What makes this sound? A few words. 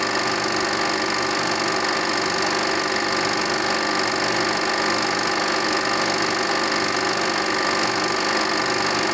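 film projector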